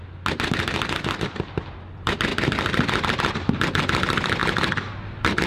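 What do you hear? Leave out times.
Machine-gun fire in three long rapid bursts.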